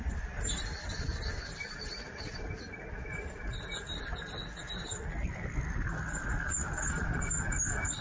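Wind rumbling on the microphone while riding an electric bike, with a high-pitched squeal coming and going in stretches of a second or two.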